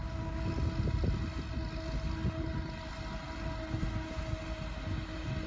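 Self-propelled forage harvester chopping maize, heard from a distance as a steady droning whine, with wind buffeting the microphone.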